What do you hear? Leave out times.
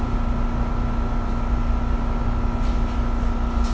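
Tokyu 2020 series commuter train at a station stop. A short chime tone sounds.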